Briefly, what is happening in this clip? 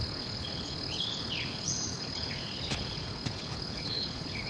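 An outdoor chorus of small birds giving many short, falling chirps over a steady high insect drone.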